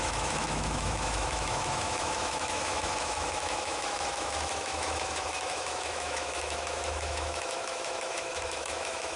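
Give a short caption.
Universal electric motor turning a railway tachogenerator, slowing down as its speed is turned down: a whine that falls steadily in pitch, over a fast, even mechanical ticking. Two single sharp clicks stand out along the way.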